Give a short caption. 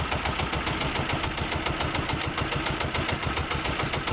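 Small outrigger fishing boat's engine running steadily at an even speed, with a fast regular beat.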